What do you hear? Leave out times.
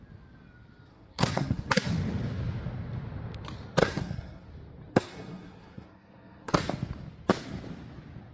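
Aerial fireworks shells bursting overhead.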